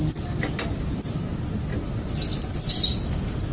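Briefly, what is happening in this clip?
Small birds chirping in short, repeated high notes, mixed with scattered sharp metallic clicks from a box spanner working the shock's lower mounting bolt.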